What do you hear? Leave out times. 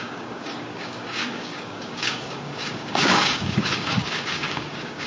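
A wrestler's body landing hard on a backyard trampoline mat.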